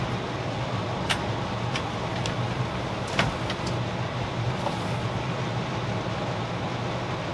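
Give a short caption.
A steady low hum with an even rushing noise, and a few light clicks and knocks as a stainless steel mug is handled and a camp chair is sat in.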